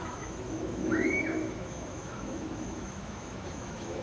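A bird calls once, briefly, about a second in. Under it runs a steady high-pitched drone of insects.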